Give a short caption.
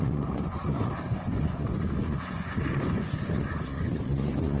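Bell 206B-3 JetRanger III helicopter with its Allison 250 turboshaft, flying low spraying passes: rotor chop with a faint high turbine whine.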